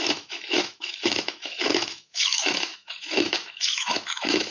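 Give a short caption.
Close-up biting and chewing of blue frozen 'ice cookie' treats.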